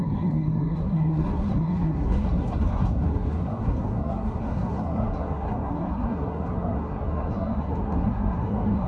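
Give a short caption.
Inside a LAZ E301 trolleybus in motion: the electric traction drive whines.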